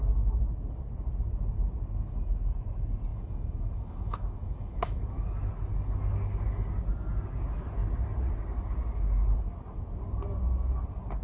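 A few sharp plastic clicks from hands handling an HP 19BII calculator's clamshell case: two close together about halfway through and two more near the end, over a steady low rumble.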